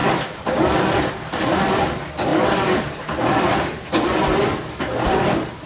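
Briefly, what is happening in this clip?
GE top-load washer (model GTW335ASN0WW) agitating a load of clothes in deep water, its agitator churning back and forth in even, repeating strokes, each a swish with a motor whir. Pretty loud for a washing machine.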